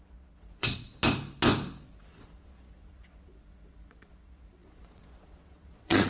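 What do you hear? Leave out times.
A metal block used as a makeshift hammer strikes a pin in a mechanical calculator's frame part to drive it out.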